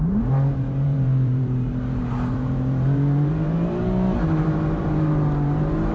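BMW M4's twin-turbo S55 straight-six pulling through the gears, heard from inside the cabin, with the intake and turbo noise made louder by front-mount intakes. The engine note climbs about half a second in, climbs again, then drops back around the middle and again near the end.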